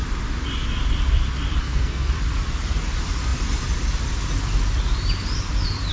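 Steady low rumble, with a bird chirping briefly about one and a half seconds in and again a few times near the end.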